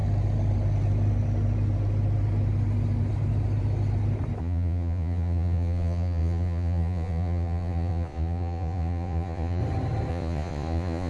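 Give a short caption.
Volvo NH 380 truck's diesel engine running steadily at highway cruise, heard from inside the cab as a low drone over road noise.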